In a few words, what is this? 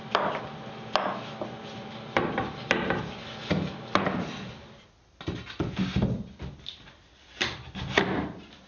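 plywood pieces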